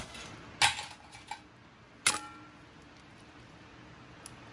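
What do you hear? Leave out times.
A knife cracking a cooked crab's shell and claws on a plastic cutting board: about a dozen sharp knocks and cracks at irregular intervals, a few with a short metallic clink, over a steady low hum.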